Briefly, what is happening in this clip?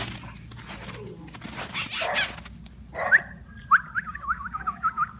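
Chocolate Labrador puppy rummaging in snow: a few brief rustling, crunching noises.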